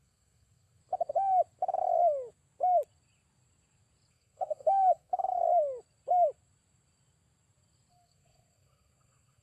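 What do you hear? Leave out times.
Male spotted dove cooing: six phrases, each of a few falling coos ending on a short clipped note.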